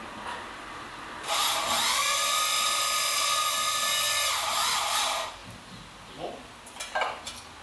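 An electric drill runs for about four seconds: it whines up to speed, holds steady, then winds down. A few sharp knocks follow near the end.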